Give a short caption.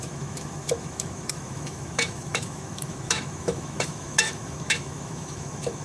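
Courgette and tomato curry sizzling steadily in a pot while a wooden spatula stirs it, with scattered clicks and scrapes of the spatula against the pot.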